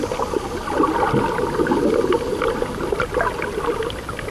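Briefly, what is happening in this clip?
Muffled underwater noise picked up by a camera submerged in the sea.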